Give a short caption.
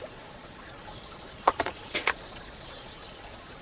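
Light clicks and taps of small laser-cut MDF pieces being handled and pressed together into a miniature kitchen model.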